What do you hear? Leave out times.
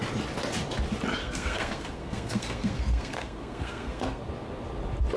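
A spatula scraping and knocking against the inside of a stainless-steel mixing bowl as the mixture is scraped out, with irregular clicks and a few low thumps from the bowl being handled.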